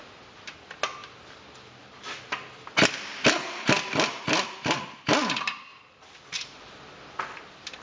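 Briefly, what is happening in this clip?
A ratchet wrench undoing engine-to-gearbox bolts.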